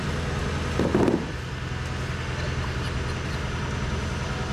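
An engine idling steadily, with a brief louder sound about a second in.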